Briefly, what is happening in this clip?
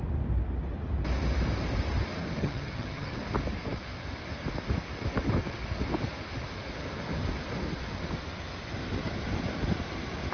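Wind buffeting the microphone on a moving boat.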